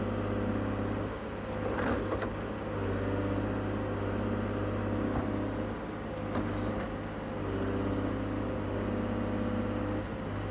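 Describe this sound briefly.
A 125B excavator's diesel engine running steadily as its bucket digs sandy gravel from a deep pit.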